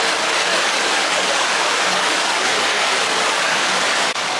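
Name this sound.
running water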